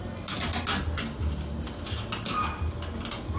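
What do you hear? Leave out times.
Irregular metallic clicks and light taps of a screwdriver working the metal mounting ring of a garbage disposal mount in a sink drain.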